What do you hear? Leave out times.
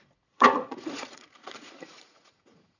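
Rummaging among containers: a sharp knock.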